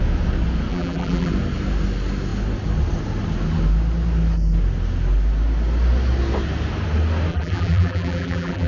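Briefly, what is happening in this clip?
Busy city street traffic.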